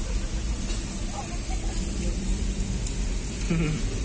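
Car engine and tyres heard from inside the cabin, a low steady rumble as the car rolls slowly along.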